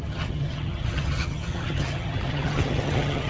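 Wind buffeting the microphone as a steady low rumble, with small sea waves washing against a rock revetment.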